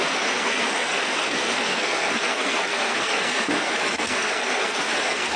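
Rain falling steadily, an even hiss with no break.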